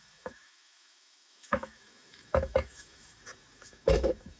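Hands handling a 1:200 diecast model airliner, making short soft knocks and clicks as fingers grip and shift on it. There is a light tap early on, a close pair about halfway through, and the loudest knock near the end.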